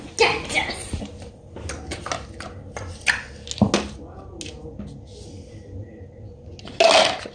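Small wooden cubes being picked up and set down, giving scattered light clicks and knocks of wood on wood and card, one sharper knock about three and a half seconds in. A louder burst of noise comes near the end.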